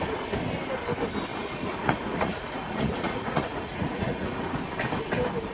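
Indian Railways LHB passenger coaches rolling past close by. A steady rumble of wheels on rail, broken by irregular sharp clicks as the wheels cross rail joints.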